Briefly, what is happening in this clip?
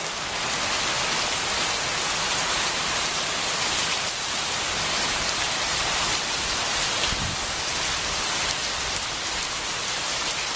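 Torrential typhoon rain pouring down onto wet paving: a dense, steady hiss of rain.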